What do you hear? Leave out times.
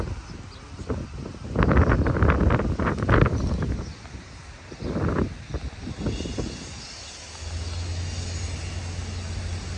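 Car driving along a road, heard from inside the car.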